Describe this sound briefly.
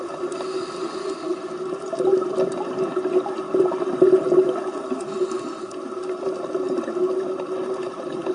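Muffled underwater sound recorded by a diver's camera in its housing: a steady, dull water rush that swells and fades.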